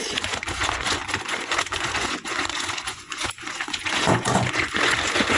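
Plastic courier mailer crinkling and rustling as hands cut it open with scissors and pull it apart, with scattered short sharp crackles.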